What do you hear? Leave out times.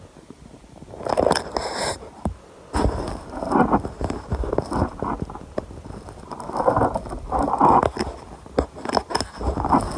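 Handling noise from the recording phone held to a scope.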